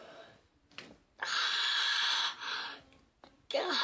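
A boy's loud, hoarse cry lasting about a second, then a shorter yell near the end, as he clutches his head after the pencil stunt.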